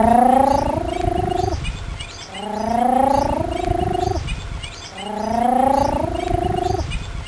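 Green toad calling: three long trills of about two seconds each, with short gaps between them, each rising slightly in pitch.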